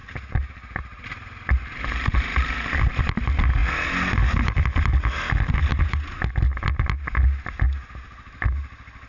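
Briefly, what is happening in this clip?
Arctic Cat 500 ATV's single-cylinder four-stroke engine running as the quad is ridden over rough gravel-pit ground, with heavy wind buffeting and jolts on the helmet camera's microphone.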